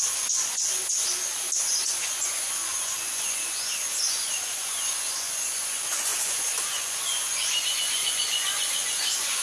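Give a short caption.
Outdoor insect chorus: a steady, high-pitched buzz that runs on throughout.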